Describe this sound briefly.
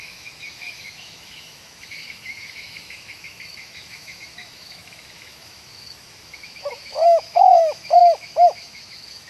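Spotted dove (tekukur) cooing in its stuttering 'gagap' style: four phrases, each a quick run of short notes.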